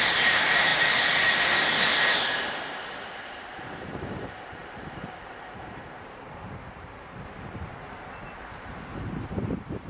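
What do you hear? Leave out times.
ICE high-speed train passing through a station without stopping.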